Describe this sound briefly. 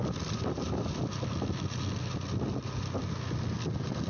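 Steady wind buffeting the microphone on a moving Honda motor scooter, over the even hum of its small engine and its tyres on the road.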